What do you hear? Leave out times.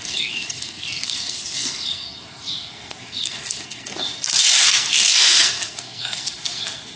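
Velcro straps on a paramotor cage being ripped open, one after another: short tearing rasps, often two close together, with pauses of handling between.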